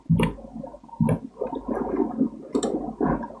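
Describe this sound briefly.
Scattered, irregular clicks of a computer mouse and keyboard, about a dozen, quiet, over faint desk and handling noise.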